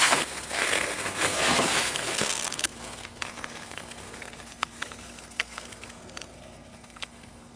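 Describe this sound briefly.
Handling noise: close rustling and scraping of grass and fabric against the microphone as it is moved through tall grass.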